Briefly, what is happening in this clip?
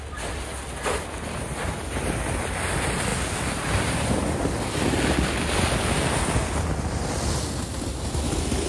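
Lexus GX470's V8 engine running as the SUV drives slowly past through deep snow, its tyres pushing and crunching through the snow.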